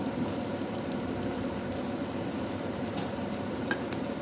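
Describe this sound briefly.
Sliced onion and green bell pepper sizzling steadily in hot oil in a pan, while a metal spoon stirring them clicks and scrapes against the pan now and then.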